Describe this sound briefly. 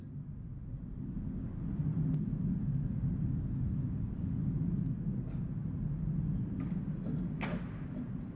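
A steady low rumble, with a few short sharp taps as a crow lands and shifts on the metal balcony railing.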